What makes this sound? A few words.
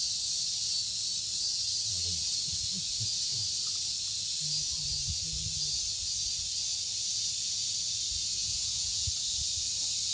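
insects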